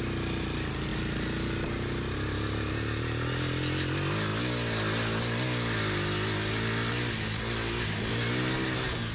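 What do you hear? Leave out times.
Small youth quad (ATV) engine running hard at race pace, its pitch rising and falling over and over as the throttle is worked, over a steady rushing hiss.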